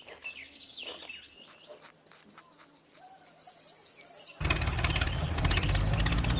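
Birds chirping over a steady high hum, with a few faint clicks. About four and a half seconds in, a loud tractor engine sound starts abruptly and keeps running.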